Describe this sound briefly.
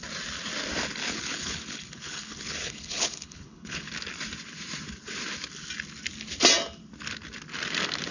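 Rustling and crinkling, like material or gear being handled, broken by a few sharp clicks and knocks.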